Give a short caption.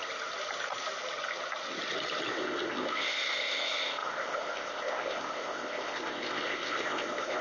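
Scuba regulator breathing heard underwater.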